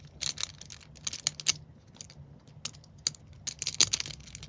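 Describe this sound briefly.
Plastic toy parts of a small transforming toy ambulance clicking and snapping as they are handled and folded into place: a long run of light, rapid clicks.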